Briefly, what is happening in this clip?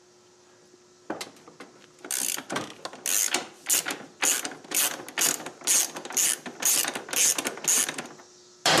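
Socket ratchet clicking as it spins the motorcycle's 27 mm rear axle nut loose: a few single clicks.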